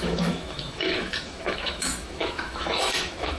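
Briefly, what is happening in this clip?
Spoons and other cutlery clinking and scraping against bowls and plates as people eat, in irregular sharp clinks that come thick and fast at times and thin out at others.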